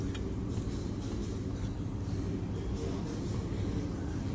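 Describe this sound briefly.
Steady low background rumble at an even level, with a few faint light clicks.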